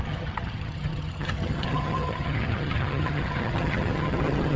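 Mountain bike rolling down a dirt forest trail: a low rumble of tyres on the dirt and wind on the microphone, growing louder, with a few sharp clicks and rattles in the first two seconds. A faint steady whine joins about two seconds in.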